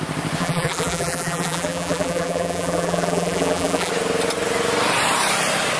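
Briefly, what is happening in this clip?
A motor vehicle's engine heard faintly from the street.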